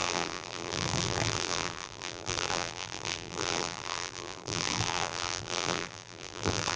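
Hands rubbing coarse semolina mixed with melted margarine and oil against a wooden bowl, a gritty swish roughly every second. This is the rubbing-in stage, working the fat through the grain so the semolina absorbs it for makrout dough.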